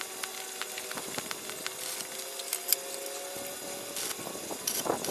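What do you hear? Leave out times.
Stick arc welder crackling in short bursts as the corner of galvanized steel square tubing is tack-welded, with light metal clicks as the tube and magnetic angle clamp are shifted between tacks.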